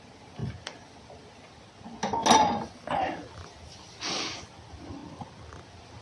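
A few short scuffing and knocking noises with long quiet gaps between them; the loudest comes about two seconds in.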